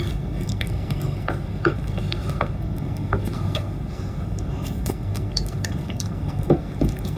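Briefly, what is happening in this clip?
Wooden chopsticks clicking and scraping against a ceramic gratin dish while the food is scooped out, with quiet chewing.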